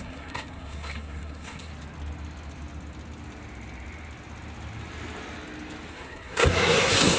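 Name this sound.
diesel engine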